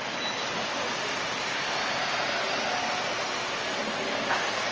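Airbus A330's jet engines in reverse thrust during the landing rollout, a steady rushing noise that holds at one level.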